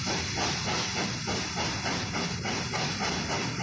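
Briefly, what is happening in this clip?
Two GWR Manor class 4-6-0 steam locomotives working hard at the head of a moving train, heard from a coach window. A quick, even beat of exhaust chuffs runs over the steady rush and clatter of the coaches on the rails.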